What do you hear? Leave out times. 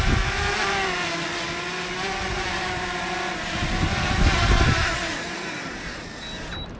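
Quadcopter drone's propellers spinning up and lifting off.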